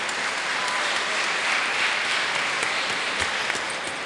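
Audience applauding, building to a peak about one and a half seconds in and then dying away near the end.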